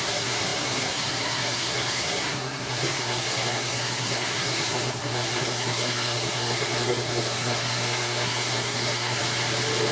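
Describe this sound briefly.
Whirlpool-built direct drive top-load washer in its spin cycle: the basket spinning at speed with a steady motor hum, the drain pump running along with it.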